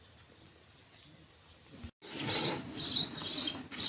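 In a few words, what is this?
bird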